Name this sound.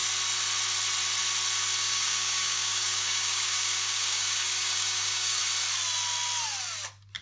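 electric screwdriver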